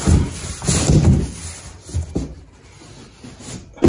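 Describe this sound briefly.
Cardboard shipping box being dragged and opened to unpack a wrapped exhaust elbow: rustling and several knocks.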